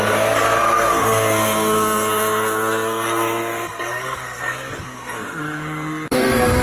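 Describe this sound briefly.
Small hatchback race car's engine running hard at high revs through hillclimb corners, its pitch rising and falling with throttle and gear changes, with tyre squeal.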